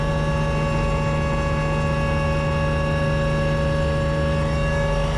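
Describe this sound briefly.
Helicopter cabin noise in flight.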